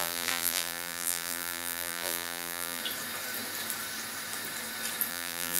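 Thin stream of tap water running from a bathroom faucet into the sink basin, steady and quiet, with a few faint sharp ticks over it.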